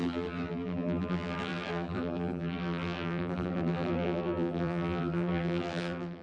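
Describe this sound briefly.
Jet noise from the F-35A Lightning II's single Pratt & Whitney F135 turbofan as the fighter flies overhead.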